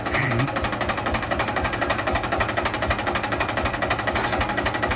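Mahindra 265 DI tractor's three-cylinder diesel engine running with a steady, rapid, even beat.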